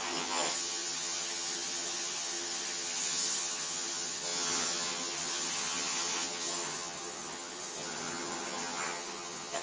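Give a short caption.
Carpet-cleaning extraction wand on a vacuum hose pulled over wet carpet: a steady rushing hiss of suction with a high whine, swelling and easing with each stroke, with a few sharp clicks.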